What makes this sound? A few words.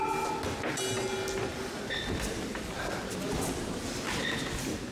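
bell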